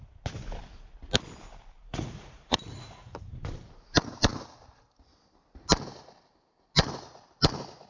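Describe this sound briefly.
Smith & Wesson M&P pistol with a red-dot sight fired in quick strings of shots, dozens in all.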